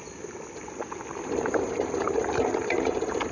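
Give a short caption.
Water sloshing and splashing in a metal pot of rice being washed.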